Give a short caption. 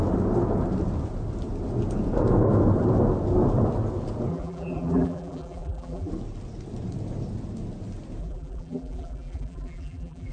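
Thunder.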